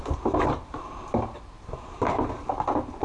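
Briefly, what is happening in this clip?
Objects being handled on and around a wooden dresser: irregular knocks, clatter and rustling as things are picked up, moved and set down.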